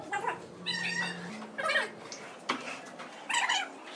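Animal calls: several short, high, wavering cries about a second in, around two seconds and again near the end, over a low steady hum that steps up in pitch.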